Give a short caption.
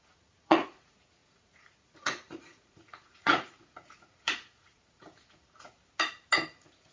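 A utensil clinking and scraping against a glass bowl while diced raw chicken is mixed with egg and cornflour.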